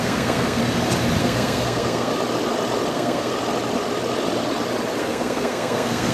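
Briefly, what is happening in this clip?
Outdoor central air-conditioner condensing units, among them a Goodman GSX14, running: a steady rush of air from the condenser fan over a low compressor hum.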